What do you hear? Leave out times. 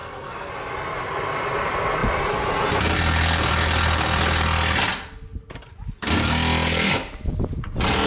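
Heat gun blowing steadily to warm a cooled subframe bushing, broken by several short, louder bursts of a hammering power tool.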